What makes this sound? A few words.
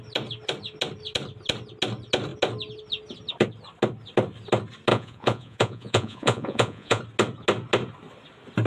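woodworking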